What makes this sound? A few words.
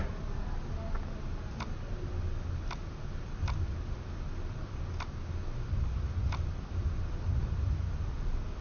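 computer mouse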